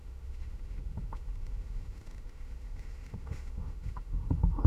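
Clear plastic packaging bags crinkling and rustling as bagged squishy toys are handled, with scattered small crackles and a louder bump near the end.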